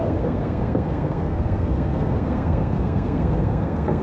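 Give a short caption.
Steady wind buffeting the microphone over choppy ocean water lapping.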